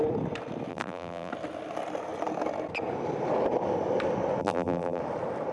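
Skateboard rolling: a steady wheel rumble with several sharp clicks and knocks along the way.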